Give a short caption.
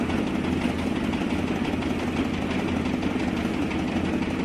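Small stationary engine running steadily at a constant speed on a concrete hoist and mixer rig.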